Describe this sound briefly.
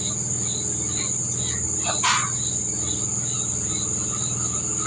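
Night insects: crickets giving a steady high trill.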